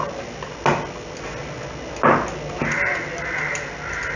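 A hand-held stone pestle striking boiled raw jackfruit fibres on a wooden chopping board, lightly crushing them. It gives a few sharp knocks at uneven intervals, the loudest about two seconds in.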